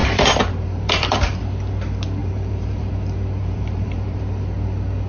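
Sharp clicks and clatters of small metal engine parts being handled during a nitro engine teardown. A quick cluster comes at the start and another about a second in, then only faint ticks.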